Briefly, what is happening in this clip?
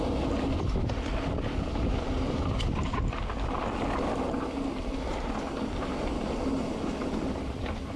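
Mountain bike descending a dirt singletrack: knobby tyres rolling over dirt and leaves, with the bike rattling and knocking over bumps and wind buffeting the microphone.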